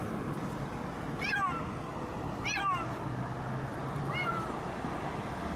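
A small kitten meowing, trapped inside a car's engine compartment. It gives four short, high meows about a second and a half apart, each falling in pitch.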